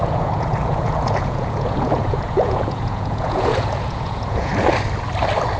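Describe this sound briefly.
Shallow salt water sloshing and splashing as a speckled trout is landed by a wading angler.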